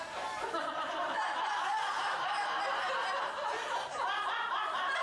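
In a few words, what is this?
audience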